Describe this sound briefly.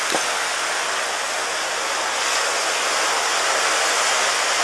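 Steady rushing outdoor noise of wind and surf.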